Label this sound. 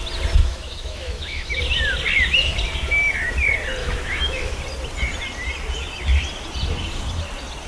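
bird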